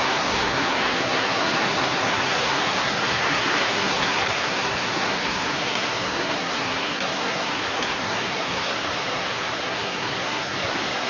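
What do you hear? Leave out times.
Fast mountain stream rushing over rocks: a steady, even rush of water.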